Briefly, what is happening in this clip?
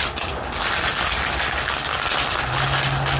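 Small clear plastic bags of diamond-painting drills crinkling and crackling in irregular bursts as they are handled and unwrapped by hand. A faint low hum sits underneath.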